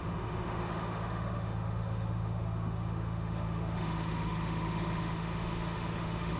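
Heavy truck engine idling steadily.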